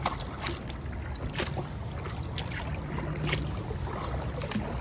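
Kayak paddle strokes: the blades dip and splash into the water about once a second, with a steady low rumble underneath.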